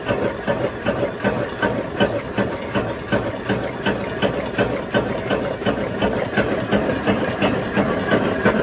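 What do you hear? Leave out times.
Homemade coal-fired Stirling engine running.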